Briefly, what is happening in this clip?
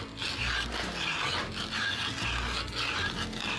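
A wood-threading die box cutting threads onto a soft maple limb as it is twisted by hand: a rough scraping rasp in uneven strokes.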